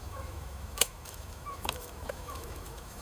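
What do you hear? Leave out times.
Hand pruning shears snipping through grapevine canes: a series of sharp clicks at irregular intervals. Faint bird chirps run underneath.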